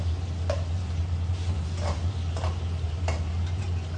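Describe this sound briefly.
Meat stir-frying in a wok: a metal spatula scraping and clinking against the pan over sizzling.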